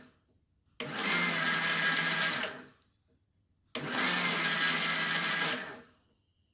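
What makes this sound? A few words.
mixer grinder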